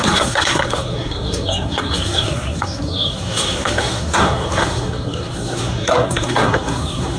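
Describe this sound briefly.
Clicks and knocks of a circular saw being handled and adjusted with its motor off.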